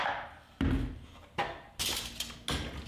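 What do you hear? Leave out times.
Wooden frame pieces being handled on a workbench during a dry-fit test assembly.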